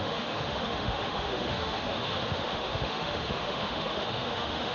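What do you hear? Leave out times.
Steady rushing of fast-flowing river water.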